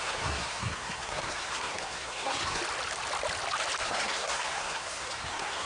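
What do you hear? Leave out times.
Water rushing and splashing along the hull of a Wharram Tiki 21 catamaran sailing at about 5 knots, swelling and easing with the waves. Wind buffets the microphone with low rumbles.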